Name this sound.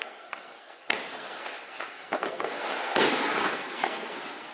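fireworks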